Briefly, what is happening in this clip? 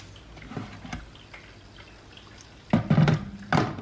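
Hot water poured into a ceramic mug over a tea bag.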